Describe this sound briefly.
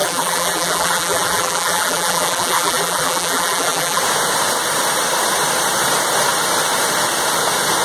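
Waterfall pouring down a rock face and splashing into a pool below: a steady, even rush of falling water.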